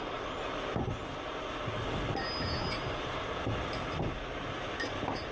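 A wooden block knocked against the steel starter ring gear of a 6.9 IDI diesel's flexplate to drive the old ring gear off. There are about six irregular knocks, some with a short metallic ring.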